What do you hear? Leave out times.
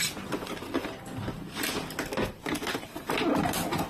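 Irregular plastic clicks and knocks from hands working the brush roll and its stretched rubber drive belt into the plastic head of a cordless upright vacuum cleaner.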